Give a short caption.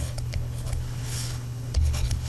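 A stylus drawing on a tablet.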